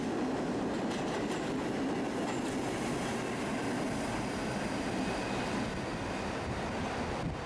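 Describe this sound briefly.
Vintage New York City subway museum train running through the station without stopping. A steady rumble of steel wheels on rail, with clicks over the rail joints and a thin, high wheel squeal at times.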